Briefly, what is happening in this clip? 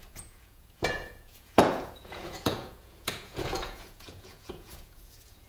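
Heavy cast-iron lathe apron of a 1950 LeBlond Regal 17-inch lathe clunking and knocking against a wooden workbench as it is turned over and set down: a string of irregular knocks with a brief metallic ring.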